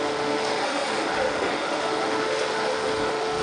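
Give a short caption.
Landis surface grinder running: a steady spindle hum with the hiss of the grinding wheel passing over camel-back straight-edge castings on a light one-thousandth finishing pass.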